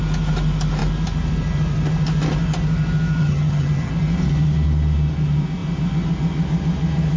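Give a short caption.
1989 Pontiac Trans Am GTA's V8 engine running at a steady fast idle of about 2,000 rpm while parked.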